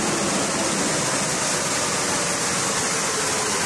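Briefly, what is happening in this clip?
Santiago Metro NS74 rubber-tyred train arriving and braking into the station: a loud rushing hiss, with a motor tone that falls steadily in pitch as the train slows.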